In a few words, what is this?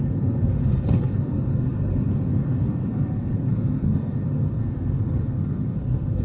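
car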